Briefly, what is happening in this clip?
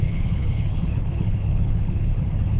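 A truck's engine and road noise heard from inside the cab while driving at a steady pace. It is a constant low rumble with an even hiss of tyres and wind above it.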